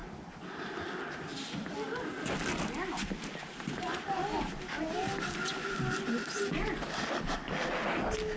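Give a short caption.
Other visitors talking faintly in the background.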